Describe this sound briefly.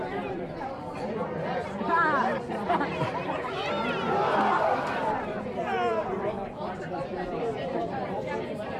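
A crowd of children chattering and calling out together, with louder excited shouts now and then.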